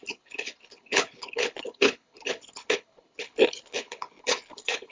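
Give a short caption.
Close-miked chewing and biting of Chinese fast food (broccoli, battered chicken and shrimp, noodles): many short crackling clicks and wet mouth sounds in irregular bursts, with brief pauses between mouthfuls.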